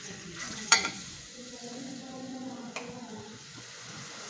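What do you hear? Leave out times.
Onion and garlic paste sizzling in hot oil in a steel pot while a metal spatula stirs it, scraping and knocking against the bottom of the pot. A few sharp scrapes stand out.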